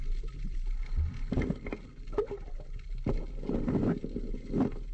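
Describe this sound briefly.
Water splashing and knocking around a small boat, in irregular bursts, over a steady low hum.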